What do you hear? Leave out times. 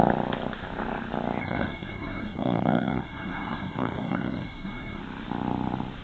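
A kitten purring softly and steadily.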